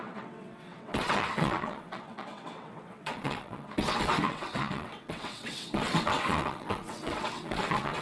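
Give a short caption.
Gloved punches and kicks landing on a hanging heavy bag.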